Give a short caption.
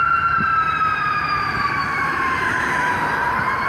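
Emergency vehicle sirens passing: a slow wail rising and falling.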